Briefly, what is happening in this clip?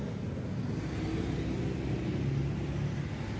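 A motor vehicle engine running steadily.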